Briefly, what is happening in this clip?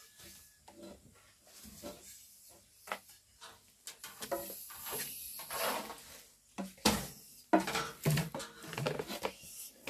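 Long wooden rolling pins rolling out flatbread dough on round wooden boards: irregular knocks and rubbing of wood on wood, with dough being slapped and handled.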